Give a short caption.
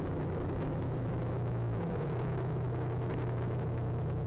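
Motorcycle engine running at cruising speed.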